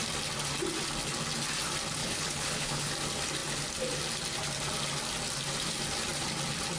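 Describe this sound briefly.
Tap water running steadily into a stainless steel sink and splashing into the water pooled in the basin.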